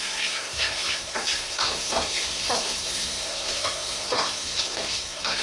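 Daikon and ginger sizzling in oil in a hot wok, with a metal ladle repeatedly scraping and knocking against the wok as the food is stir-fried.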